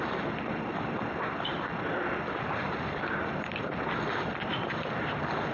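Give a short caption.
Footsteps and grass and brush rustling against legs and the camera while walking a narrow overgrown trail, with irregular light crunches and brushing sounds.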